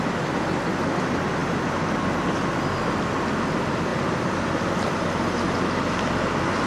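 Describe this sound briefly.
A diesel engine idling steadily close by, a constant low hum under an even rumble.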